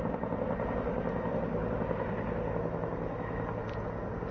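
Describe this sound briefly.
Firefighting helicopter slinging a water bucket, in flight with its rotor and turbine running steadily.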